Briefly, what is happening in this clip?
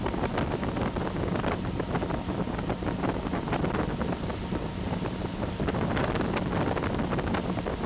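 Motorboat engine running steadily at speed with a low, even hum, mixed with wind buffeting the microphone and the rush of the churning wake.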